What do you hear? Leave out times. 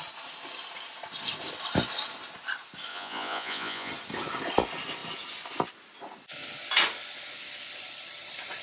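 Hobart AirForce 40i plasma cutter cutting 3/16 steel plate: a loud, steady hiss of air and arc that starts suddenly, with scattered sharp pops.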